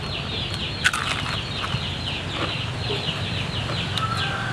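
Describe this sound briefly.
Chickens in a yard: a dense, steady chorus of high, rapid peeping, with occasional lower hen clucks.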